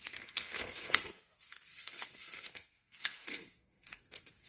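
Paper banknotes rustling and flicking as a stack of bills is counted out by hand, in a string of short crisp rustles that grow sparser near the end.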